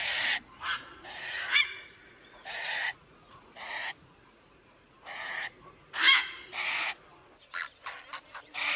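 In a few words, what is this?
heron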